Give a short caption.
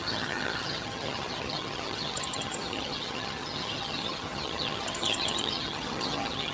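Honeybees buzzing at the hive entrance as foragers fly in and out, a steady hum, with small birds chirping repeatedly in the background.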